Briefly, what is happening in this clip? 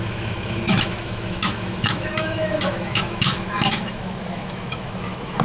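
Popcorn kernels popping in a pan under a glass lid: scattered sharp pops.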